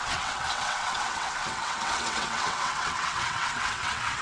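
Shower head spraying water steadily onto a dog being bathed.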